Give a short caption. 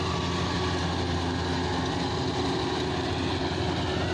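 Rice combine harvester running steadily as it cuts through the field, its engine giving a constant low drone.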